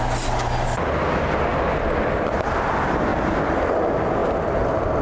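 Road traffic on a city street: a steady, loud rush of passing cars. It follows about a second of indoor store hum.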